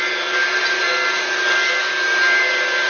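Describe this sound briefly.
CNC router spindle running at high speed while a small end mill carves a relief into a wooden board: a steady whine with the noise of the cutter chewing through the wood.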